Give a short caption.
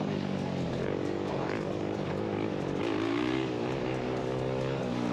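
Sport quad engine running under way, revving up and falling back in pitch again and again with the throttle and gear changes. Other quad and dirt bike engines run alongside it, making a steady drone.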